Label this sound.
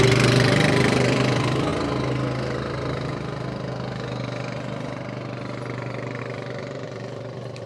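quad bike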